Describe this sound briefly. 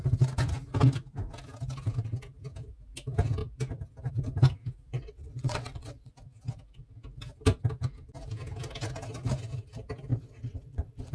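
Irregular clicks, taps and rustles from hands working inside a small inverter welder's plastic housing: wires, spade connectors and the circuit board being pushed back into place.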